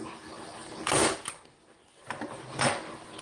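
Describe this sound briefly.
Manual hand staple gun firing staples through upholstery fabric into an armrest.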